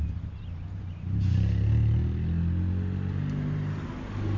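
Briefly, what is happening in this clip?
Large diesel tractor engines idling with a steady low rumble, the pitch and level shifting slightly.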